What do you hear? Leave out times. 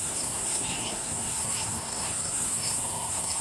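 Steady high-pitched chorus of insects.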